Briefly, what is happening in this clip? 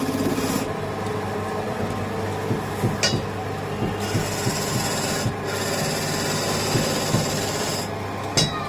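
Hand chisel shaving a spinning wooden blank on a wood lathe: a continuous rasping hiss of wood being cut. The high hiss breaks off briefly several times, and there are a few sharp clicks.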